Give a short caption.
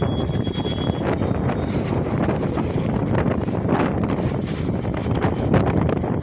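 Steady road-traffic noise with wind on the microphone, broken by about five short, high-pitched horn toots.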